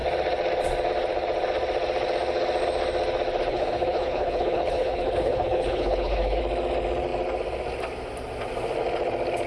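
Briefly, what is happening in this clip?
Railway rotary snowplow and the locomotives pushing it, running steadily as the rotor clears the line and throws snow.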